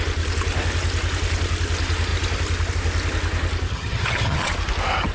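Steady low rush of water flowing at a beaver dam, then a few sharp splashes and knocks near the end as a body-grip beaver trap is lowered into the water.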